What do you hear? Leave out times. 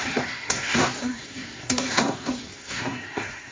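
Spatula scraping and stirring spiced cauliflower and potato pieces in a metal pan over a light frying sizzle, as the vegetables are sautéed in their masala.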